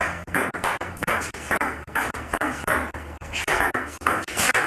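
Table tennis rally: a celluloid ping-pong ball clicking off the paddles and bouncing on the table in a quick, even back-and-forth, about three sharp pocks a second.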